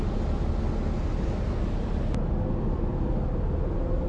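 Steady rumble and rush of a ship under way, heard on the open stern deck over the churning propeller wash, with wind on the microphone. One short tick about halfway through.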